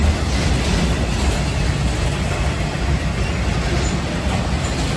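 Freight train of autorack cars rolling past at close range: a steady low rumble of wheels on rail.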